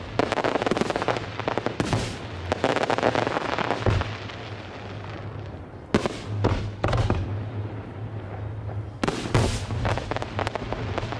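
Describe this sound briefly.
Aerial firework shells bursting in a rapid, irregular series of sharp bangs, with stretches of dense crackling between them.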